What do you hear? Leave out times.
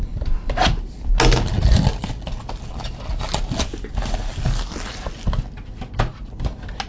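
Trading card packs being torn open by hand: wrappers tearing and crinkling in irregular bursts, with sharp clicks and taps as the packaging and cards are handled.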